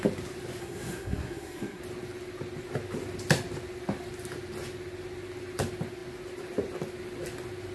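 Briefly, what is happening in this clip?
Cardboard shipping box being cut and opened by hand: scissors snipping plastic packing straps and tape, and cardboard flaps scraping and knocking. There are scattered sharp clacks.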